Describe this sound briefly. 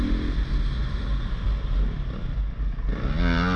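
Motocross bike engine being ridden hard, its revs rising and falling over and over as the throttle is opened and closed, with a steady low wind rumble over the on-bike microphone.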